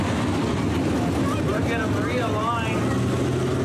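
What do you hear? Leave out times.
A field of dirt-track modified race cars running laps together on a dirt oval, a steady mass of engine noise whose pitch rises and falls as the cars pass through the turns.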